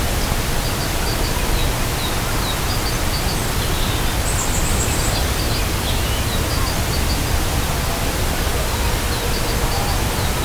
A sunny day at Kaiser 's Throne
ZOOM: H4N
Kerkira, Greece